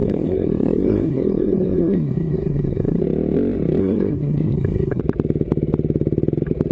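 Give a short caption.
Yamaha YZ250F's single-cylinder four-stroke engine running hard under load, its revs rising and falling as the motocross bike is ridden, with scattered knocks and rattles from the bike over rough ground.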